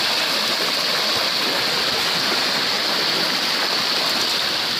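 Steady rushing outdoor background noise with no distinct events.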